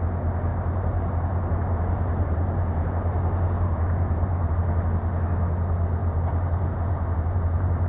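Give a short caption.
Motor vehicle engine running steadily close by: a loud, deep, continuous hum.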